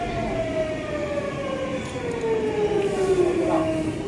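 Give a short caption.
Subway train's traction-motor inverter whine, several tones sliding steadily down in pitch together as the train slows to a stop, over the rumble of the running car.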